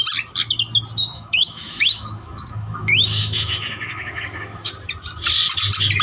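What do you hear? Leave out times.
Malaysian pied fantail singing.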